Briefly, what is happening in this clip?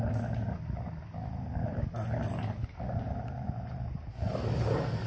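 Dogs play-growling in long, low rumbles while a yellow Labrador and a Rottweiler tug a rope toy between them.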